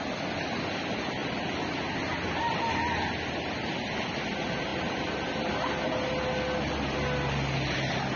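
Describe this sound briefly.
Muddy floodwater rushing fast down a stream channel: a steady, loud rush of water.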